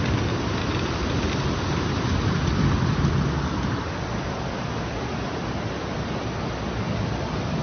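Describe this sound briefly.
Steady rushing of the Saluda River flowing over rocky shoals, a dense, even noise heaviest in the low rumble.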